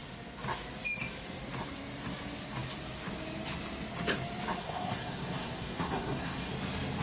Sound effects > Other mechanisms, engines, machines
A person starting a treadmill and running on it. Recorded with iPhone internal mic.